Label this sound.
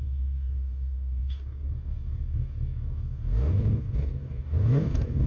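car engine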